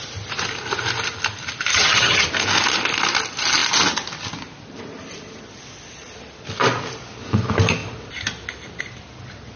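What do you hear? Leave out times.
Small handling sounds on a workbench: clicks and knocks of the plastic desoldering gun and its metal nozzle being handled and set down.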